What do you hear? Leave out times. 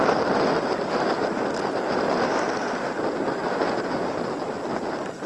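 Wind rushing over the microphone of a camera riding a mountain bike down a grass and dirt track, mixed with tyre rolling and bike rattle.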